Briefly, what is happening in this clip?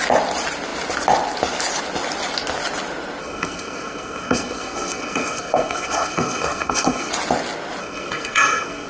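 A spoon stirring thick flour-and-ginger-beer batter in a stainless steel mixing bowl, knocking and scraping against the bowl in irregular clicks.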